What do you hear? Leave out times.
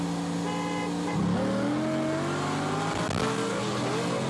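Corvette V8 heard from inside the cabin.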